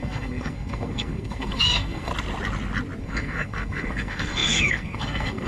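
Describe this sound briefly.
Gulls and mallard ducks calling, many short squawks and quacks overlapping.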